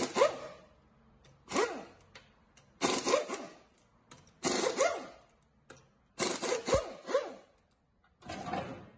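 Air impact wrench running in six short bursts, each about half a second to a second long, spinning the lug bolts off a rear wheel.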